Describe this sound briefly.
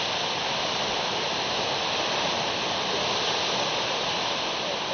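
Sea surf breaking on rocks below a cliff, heard from above as a continuous wash of noise that slowly swells and eases.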